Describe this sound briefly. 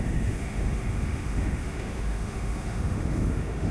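Wind buffeting the microphone of a moving boat, over the steady running of the boat's engine and water noise.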